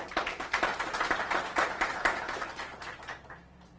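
Audience applauding, many hands clapping at once, dying away about three and a half seconds in.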